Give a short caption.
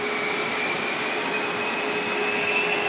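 Gulfstream G650ER business jet's twin Rolls-Royce BR725 turbofans at takeoff thrust as it accelerates down the runway. It makes a steady jet rumble with a steady lower hum beneath.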